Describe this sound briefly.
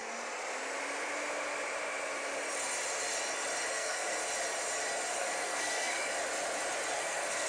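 Evolution R255SMS mitre saw spinning up with a rising whine.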